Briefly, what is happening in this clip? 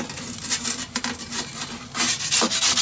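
Roccbox pizza oven's gas burner flame running steadily, with scattered small crackles from the pizza baking on the stone.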